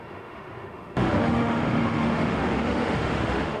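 City bus and road traffic running close by: faint street noise, then a loud, steady rush of engine and tyre noise with a low hum that starts abruptly about a second in.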